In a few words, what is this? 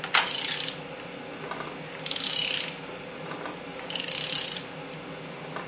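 ratchet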